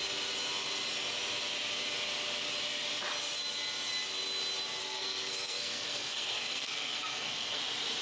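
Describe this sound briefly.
Workshop machinery running with a steady airy hiss.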